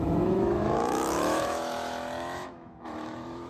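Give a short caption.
Sports cars accelerating hard away one after another, about five runs in all. Each engine climbs in pitch through the revs and breaks at quick upshifts.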